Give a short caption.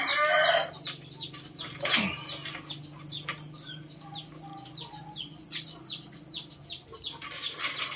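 Chickens calling.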